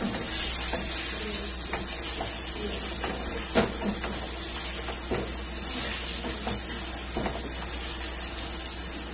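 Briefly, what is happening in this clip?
A few faint clicks.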